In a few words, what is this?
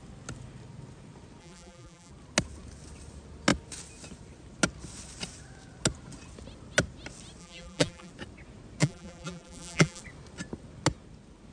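digging tool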